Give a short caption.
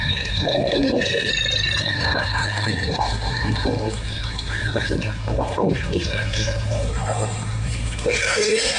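Road noise while riding behind a heavily loaded truck on a climb: a low steady engine hum with wind buffeting the microphone.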